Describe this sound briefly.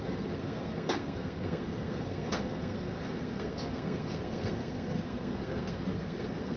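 MI2N double-deck RER electric train running at speed, heard from inside the driver's cab: a steady rumble of wheels on rail, with a few sharp clicks as it passes over rail joints.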